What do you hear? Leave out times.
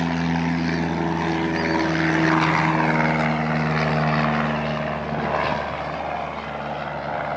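Light single-engine propeller airplane running.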